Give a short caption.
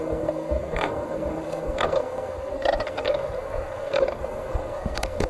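Underwater sound picked up through an action camera's waterproof housing.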